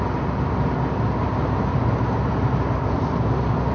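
Steady low rumble of a car's engine and tyres, heard from inside the cabin while driving uphill through a long road tunnel.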